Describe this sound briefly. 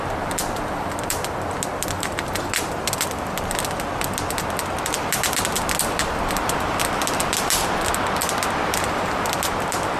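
Campfire of freshly lit split logs crackling, with many irregular sharp pops and snaps over a soft steady hiss.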